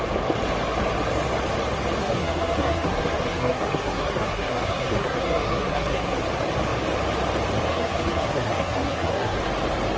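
Small rocky creek splashing and rushing steadily over granite boulders into a pool, a continuous even water noise.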